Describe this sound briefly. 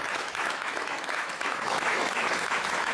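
Concert audience applauding. The applause breaks out suddenly and holds steady and dense.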